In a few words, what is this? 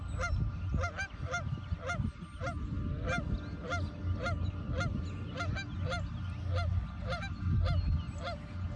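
goose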